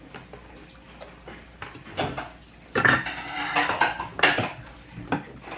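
Metal spoons clinking against ceramic cereal bowls: scattered clinks, busiest about halfway through.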